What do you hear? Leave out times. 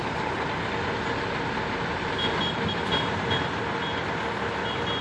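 Crawler bulldozers working a gravel base: a steady engine drone with a held pitch and the rattle of their steel tracks.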